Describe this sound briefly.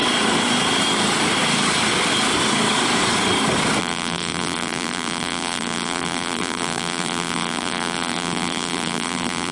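Eurocopter EC135 rescue helicopter running on the ground with its rotor turning: steady turbine whine over rotor noise.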